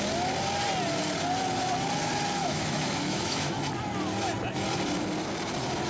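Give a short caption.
Several demolition derby car engines running and revving at once, with pitches rising and falling over one another without a break.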